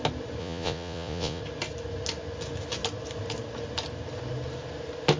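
Small cardboard parts boxes and packets being set down on a plastic cutting mat: a run of light clicks and taps, about two a second, over a steady hum.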